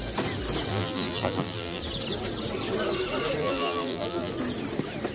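Many caged chicks and chickens calling at once: a dense, overlapping chatter of short, high peeps with some clucking.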